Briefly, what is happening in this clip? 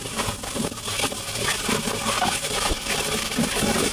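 Pork belly cubes being stirred with a wooden spatula in a hot enamelled pot.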